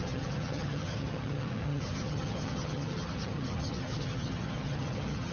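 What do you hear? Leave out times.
Dry hand sanding of aerosol primer on a small plastic model hood, using an abrasive sheet on a foam hand pad: a continuous scratchy rubbing from back-and-forth strokes.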